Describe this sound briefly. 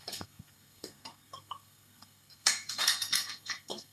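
Wooden pepper mill grinding pepper.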